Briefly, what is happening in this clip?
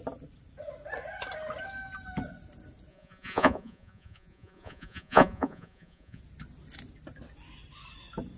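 A rooster crowing.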